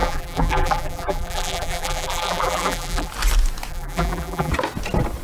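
Trading-card hobby box being opened and its foil card packs pulled out and set down: cardboard scraping and pack wrappers crinkling in short, irregular rustles and taps.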